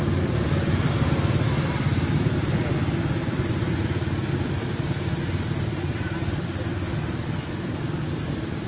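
A motorbike engine running steadily, slowly fading.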